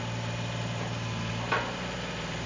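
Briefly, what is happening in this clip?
Volvo EC25 mini excavator's diesel engine running steadily while the boom and arm are worked.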